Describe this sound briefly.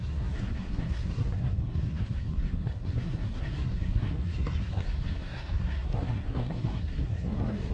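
Wind buffeting a GoPro's microphone as a mountain bike rolls along a rough moorland singletrack: a steady low rumble with scattered knocks and rattles as the bike goes over bumps.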